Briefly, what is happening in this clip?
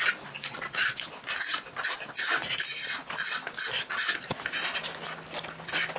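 Close-miked eating sounds: two people chewing mouthfuls of chow mein noodles, a steady run of wet mouth clicks and smacks, with the light scrape of forks on plates.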